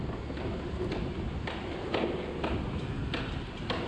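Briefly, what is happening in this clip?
Skateboard wheels rolling over city pavement: a steady rough rumble broken by frequent small clacks over cracks and seams.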